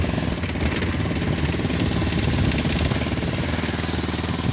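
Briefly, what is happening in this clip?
Motorcycle engine running steadily under way on a rough dirt road, with a steady hiss over it.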